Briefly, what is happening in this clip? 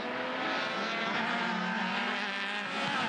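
Racing saloon cars' engines revving hard, their pitch repeatedly climbing and falling as they accelerate, shift and brake through a chicane.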